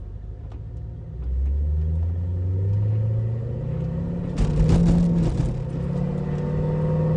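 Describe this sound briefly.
Corvette V8 engine pulling away from low speed, heard from inside the cabin.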